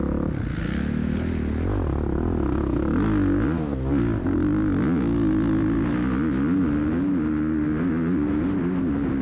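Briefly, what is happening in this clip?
Dirt bike engine heard close up while it is ridden, its pitch rising and falling again and again as the throttle is opened and closed.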